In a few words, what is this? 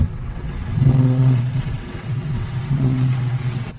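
motor hum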